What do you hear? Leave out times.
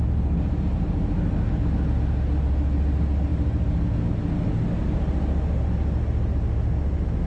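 A fishing boat's engine running steadily at cruising speed, a constant low drone over the rush of the wake water.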